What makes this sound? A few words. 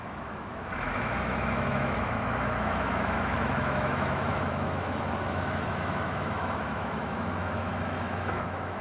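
truck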